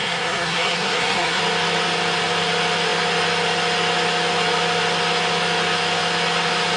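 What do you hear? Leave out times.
Electric bench-mounted woodworking machine running steadily, its motor humming, as a wooden plank is fed through the cutter.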